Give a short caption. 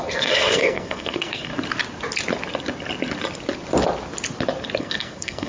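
Close-miked eating sounds of a person chewing, with bursts of crisp crunching bites.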